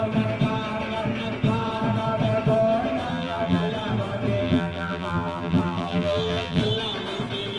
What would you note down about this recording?
During the festival of Durga, Hindus gather every evening to celebrate the Goddess.